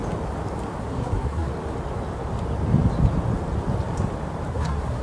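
Low, steady outdoor rumble on a handheld camera's microphone, with a brief louder low swell about two and a half seconds in and a few faint ticks.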